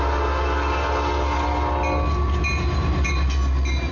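Locomotive air horn sounding a multi-note chord over a steady low rumble; about halfway the chord weakens and short high-pitched ringing notes come through, and the horn sounds again at the very end.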